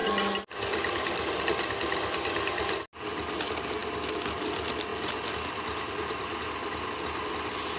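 Electric stand mixer running at high speed, its wire whisk rattling against the steel bowl as it whips egg whites into meringue. The sound cuts off abruptly three times.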